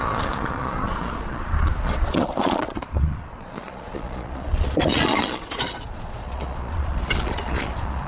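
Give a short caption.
Scrap metal pulled from a canal by magnet fishing clattering and crashing as it is dumped and loaded, with three loud crashes.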